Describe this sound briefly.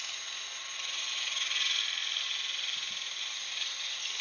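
Wooden pump handle spinning in a power drill while sandpaper is held against it: a steady hiss of sanding over the whir of the drill's motor.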